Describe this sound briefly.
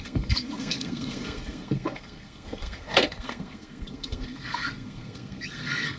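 Water sloshing and trickling close by, with scattered sharp knocks and clicks.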